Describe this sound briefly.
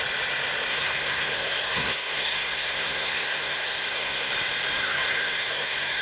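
Evolution EVOSAW180HD metal-cutting circular saw running steadily under load while ripping through 3/8-inch steel plate, a high whine over a dense metallic hiss.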